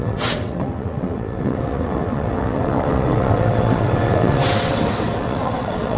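SRT QSY-class diesel-electric locomotive running with a steady engine hum as it draws its passenger coaches slowly past along the platform. Two short hisses of air come through, one about half a second in and a longer one about four and a half seconds in.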